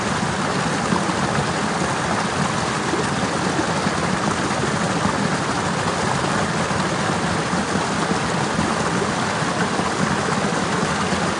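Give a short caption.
Water of a partly frozen river running steadily, a continuous even rush.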